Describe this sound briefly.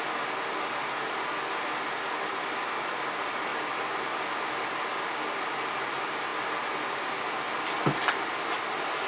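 Steady background hiss with a faint hum, unchanging.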